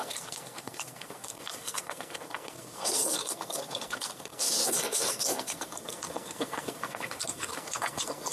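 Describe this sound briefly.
A person eating stir-fried noodles close to the microphone: chewing with many small wet mouth clicks, broken by a few louder slurps.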